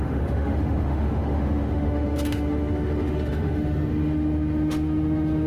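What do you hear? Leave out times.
Airbus A319 jet engines heard from inside the passenger cabin during the climb: a loud, steady roar with a hum.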